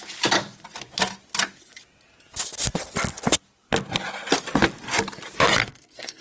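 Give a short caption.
Plastic wiring-harness connectors being unplugged and handled: irregular clicks, rattles and wire rustling in bursts.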